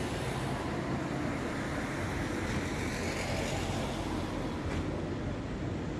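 Steady urban road-traffic noise of motor vehicles running on a city street.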